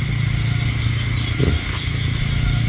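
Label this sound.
engine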